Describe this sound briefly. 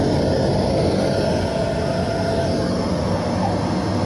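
Steady rushing of the air blower that drives a soft-play ball-launcher tower, blowing foam balls up out of its tubes.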